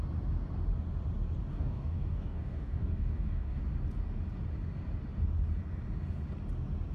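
Road noise heard from inside a moving car's cabin: a steady low rumble of tyres and engine at highway speed.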